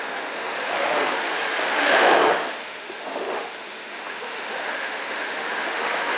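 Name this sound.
ocean waves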